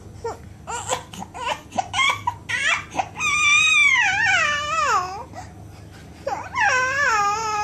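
Three-month-old baby crying a fussy cry for attention: short broken whimpers building into a long wavering wail that falls in pitch, a brief pause, then another wail near the end.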